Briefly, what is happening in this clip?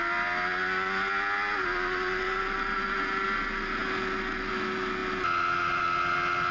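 BMW S1000RR inline-four engine heard onboard at high revs, with wind rush.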